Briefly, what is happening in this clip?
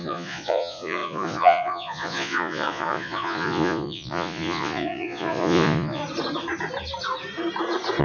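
Flock of young aseel chickens clucking and calling.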